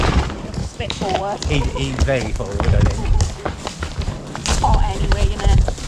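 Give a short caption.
Horses walking on a hard, dry woodland dirt track, hooves clopping.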